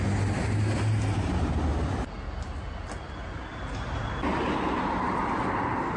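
City street traffic. A motor vehicle's engine hums steadily close by, then after an abrupt cut about two seconds in there is quieter street ambience, and a second cut near the middle brings steady traffic noise back.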